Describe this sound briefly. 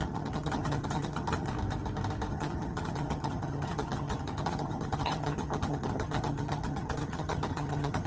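Water at a rolling boil in a steel pot, a steady bubbling and rattling, with a faint steady hum underneath.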